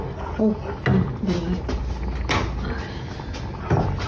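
Wooden spoon knocking against the side of a metal saucepan while stirring a thick cream mixture: four sharp, separate knocks spread over a few seconds.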